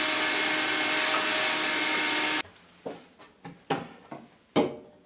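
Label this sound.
shop vacuum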